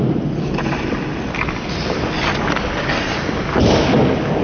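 Ice skate blades gliding and scraping on ice, with wind rushing over the microphone as the skater moves; a louder scrape comes about four seconds in.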